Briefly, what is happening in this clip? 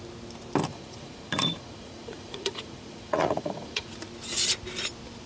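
A few sharp clicks and knocks, as of small hard objects being handled.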